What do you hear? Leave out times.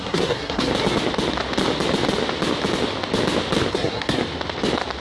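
Aerial fireworks display: a dense, continuous barrage of bangs and crackling.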